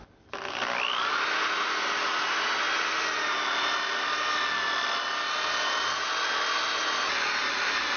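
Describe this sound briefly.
DeWalt random orbital sander sanding a steel hatchet head with a 400-grit disc.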